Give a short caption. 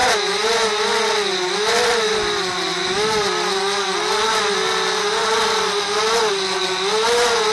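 Open 250 racing quadcopter's brushless motors and propellers whining, heard from its onboard camera, the pitch rising and falling in quick swells with the throttle.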